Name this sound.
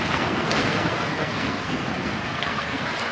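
wind and waves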